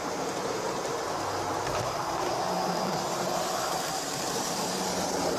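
Heljan OO gauge Class 47 model diesel locomotive running on track: its motor hum and wheel noise on the rails, getting louder from about one and a half seconds in as it passes close and peaking near the end.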